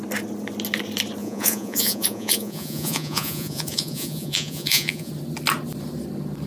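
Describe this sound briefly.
Cosmetic items and zippered toiletry pouches being handled and packed.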